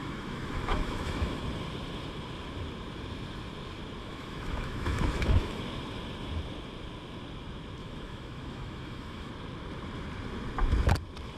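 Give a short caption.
Rushing whitewater of a river rapid heard close up from a kayak, a steady roar of water with repeated surges of splashing as the boat punches through waves.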